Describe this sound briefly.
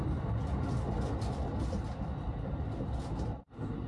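Running noise inside the passenger cabin of a JR West 289 series electric limited express train: a steady rumble of wheels on rails, weighted to the low end.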